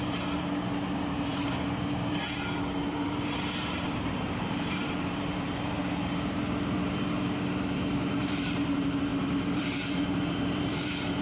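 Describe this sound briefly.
Asphalt paver's diesel engine running steadily.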